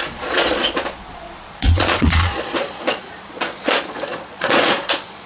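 Clicks, taps and light metallic clatter from a small-engine carburetor and hand tools being handled and set down on a workbench, with a dull knock about one and a half seconds in.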